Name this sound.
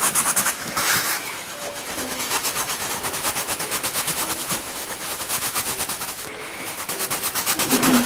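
pencil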